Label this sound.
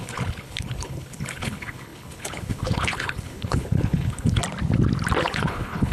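kayak hull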